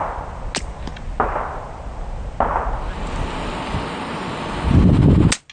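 Suppressed AR-15 firing subsonic .223 Remington, heard from about 100 yards downrange. A sharp crack comes about half a second in, a few softer rushes follow, and the loudest crack comes near the end, just after a low rumble.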